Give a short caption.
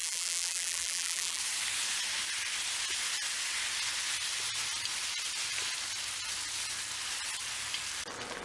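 Spicy marinated chicken for dakgalbi sizzling on a hot griddle pan, a steady frying hiss.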